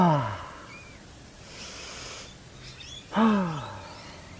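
A person breathing in and then sighing out loud twice, each a long 'ahh' that falls in pitch, the release of a full-body stretch. Faint bird chirps are heard between the sighs.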